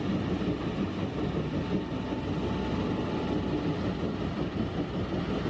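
LiuGong wheel loader's diesel engine running steadily as the machine drives and raises its bucket: a continuous heavy-machinery rumble.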